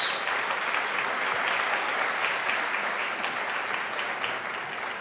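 Audience applauding: many hands clapping in a steady patter that dies away near the end.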